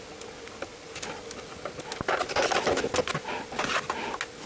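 Small Phillips screwdriver backing out the tiny screws from the plastic case of a UT33C multimeter: scattered light clicks and scrapes as the meter is handled, most of them in the second half.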